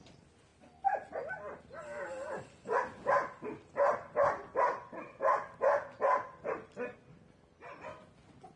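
A dog barking repeatedly, about two to three barks a second, starting about a second in and stopping near the end.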